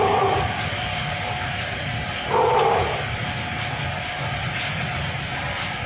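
A person snoring: a loud snore at the start and another about two seconds in, about one every three seconds.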